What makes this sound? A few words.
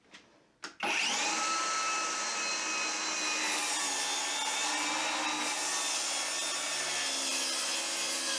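circular saw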